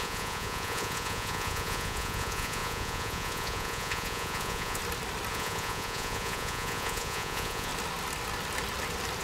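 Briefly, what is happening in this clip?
Steady rainfall, a continuous even hiss with scattered individual drop ticks.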